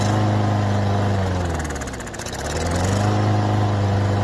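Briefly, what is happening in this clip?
Troy-Bilt push mower's engine being pull-started.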